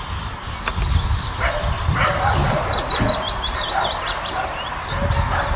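A dog barking in a few short, separate barks, with small birds twittering in the background.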